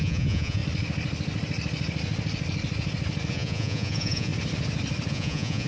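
A small engine running steadily at idle, a rapid even low pulsing that does not change. A brief high chirp comes about four seconds in.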